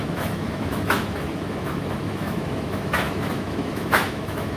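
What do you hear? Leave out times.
Indesit IDC8T3 condenser tumble dryer running.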